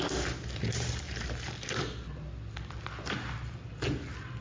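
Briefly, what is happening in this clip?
Hands kneading and squeezing a large mass of wet, foam-streaked slime.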